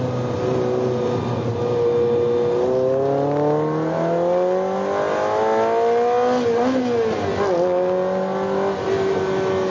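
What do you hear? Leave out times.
Ferrari 348's V8 heard from inside the cabin under hard driving, its note climbing as it accelerates and dropping back again and again.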